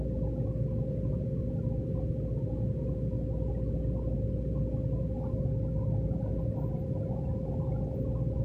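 Steady low rumble with one steady humming tone, the sound of a motor-driven room appliance running.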